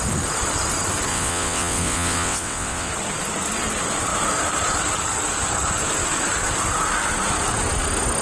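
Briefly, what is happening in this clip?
Wind and riding noise from a bicycle rolling along a paved trail, over a steady high-pitched insect chorus.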